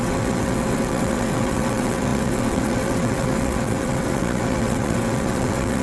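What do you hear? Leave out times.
Air-conditioning condensing unit running steadily, its scroll compressor humming with a constant tone over a steady rush of machine noise during a pump-down. The compressor runs but barely pumps down, at about 15% capacity, because gas leaks back from the high side to the low side through an internal relief valve stuck wide open.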